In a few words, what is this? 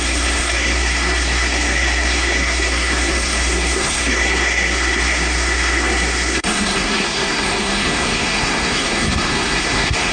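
machine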